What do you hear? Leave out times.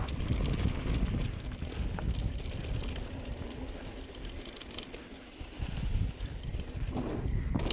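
Mountain bike descending a dirt trail: tyres rolling over dirt and rocks and the bike rattling over bumps, with wind rushing across the microphone.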